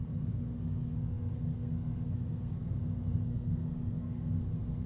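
Steady low hum with a constant tone, unchanging throughout: background room noise from a running machine or electrical equipment.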